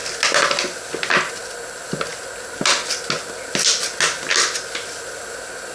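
Paper flour bag crinkling and crackling in irregular bursts as it is shaken to pour flour into a steel bowl, settling to quiet about five seconds in.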